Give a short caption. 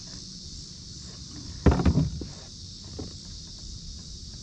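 Light handling noises aboard a plastic kayak while a small fish is unhooked over the side, with faint ticks over a steady high hiss.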